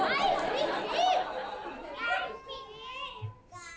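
Several children's voices shouting over one another, high-pitched and loudest in the first two seconds, then dying down to one or two voices.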